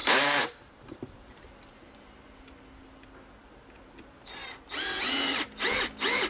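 Cordless drill-driver driving wood screws into a pine block in bursts of its motor, each rising and falling in pitch. One short burst comes just after the start; after a pause of about four seconds there is a longer run, followed by three quick bursts near the end.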